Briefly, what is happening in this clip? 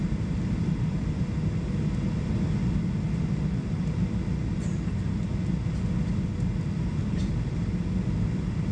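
Steady low rumble of a Boeing 737 Next Generation airliner's engines and airflow heard inside the passenger cabin while descending toward landing, with a faint steady hum above it.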